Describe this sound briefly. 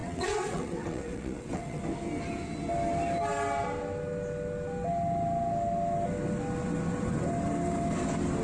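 Indonesian trains: a train horn sounding a series of held notes at changing pitches.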